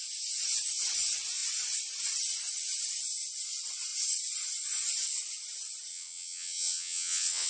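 Snake hissing: a steady, high-pitched hiss that swells and eases slightly, with no pauses.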